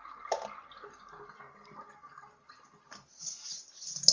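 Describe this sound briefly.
Hands working small kibinago fish in a bowl of water: wet splashes, drips and clicks.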